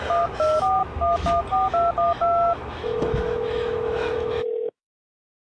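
Touch-tone keypad beeps of a phone number being dialed: about ten quick tones, the last held a little longer. Then one steady ringing tone on the line for about two seconds, which cuts off abruptly into silence.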